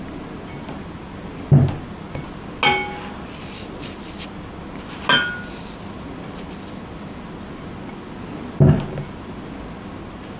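Dishes handled on a kitchen worktop: two sharp, ringing clinks of a ceramic ramekin against a glass mixing bowl, with a dull knock of a dish set down before them and another near the end, and a soft rustle of semolina between the clinks.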